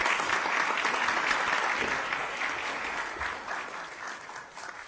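Audience applauding, a dense patter of many hands clapping that swells at once and dies away near the end.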